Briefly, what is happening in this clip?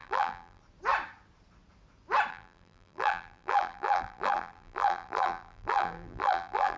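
A dog barking.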